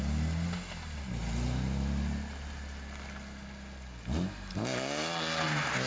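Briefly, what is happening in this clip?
A custom BMW E46 sedan doing donuts: engine revving and tyres squealing as the car slides.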